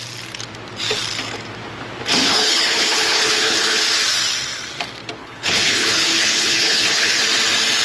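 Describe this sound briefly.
Power tool spinning out bolts.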